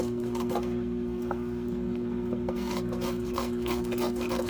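A kitchen tool scraping out the inside of a small raw pumpkin, with irregular short scraping strokes, several a second, over a steady low hum.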